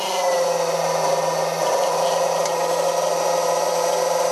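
Electric motor-driven hydraulic pump of a CVRT Striker running steadily to drive the ram that raises the ATGM launcher, a constant hum with a higher whine over it. Its pitch dips slightly about two seconds in.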